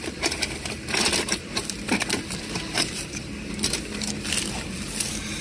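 Handling noise from a taped wire harness being coiled by hand and rubbed against a rubber floor mat: scattered rustles and small clicks at irregular intervals over a faint steady hum.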